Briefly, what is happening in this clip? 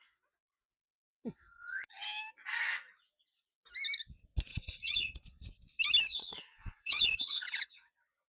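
Parrots squawking and screeching in short, loud, irregular calls, some sliding down in pitch.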